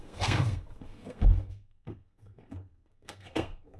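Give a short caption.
Large cardboard RC plane box being handled and opened: scattered knocks and thumps.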